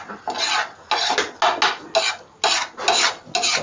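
Steel spatula scraping and turning thick pav bhaji against a flat griddle (tawa), in short scraping strokes about two or three a second.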